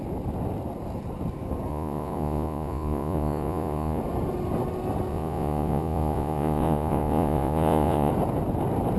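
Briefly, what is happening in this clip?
Wind rushing over the microphone and the rumble of bicycle tyres rolling on a paved trail while riding at speed.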